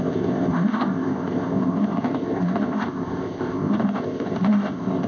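Stepper motors of a homemade CNC router driving its axes at 100 inches per minute: a string of short humming tones that jump in pitch and stop and start with each pen move.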